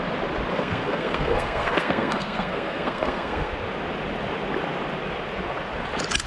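Small waves washing in over shallow sand, a steady rushing hiss of surf, with light splashing from a dog moving through the shallows and one sharp splash or knock near the end.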